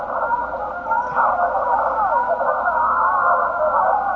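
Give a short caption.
Film soundtrack played back filtered to a narrow midrange band, which makes it thin and muffled; it is full of busy, overlapping gliding pitched sounds.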